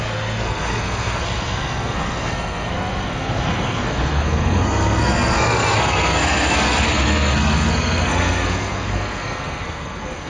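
Road traffic: the steady rush of cars and other vehicles passing, with a low engine rumble. It swells louder in the middle as a vehicle passes close, then fades. Wind buffets the microphone.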